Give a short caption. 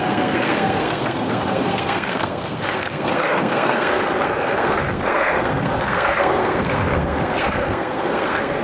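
Skateboard wheels rolling on rough asphalt with a steady roar, broken now and then by sharp clacks of the board.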